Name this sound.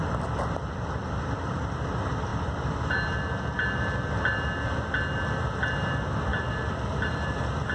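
diesel locomotive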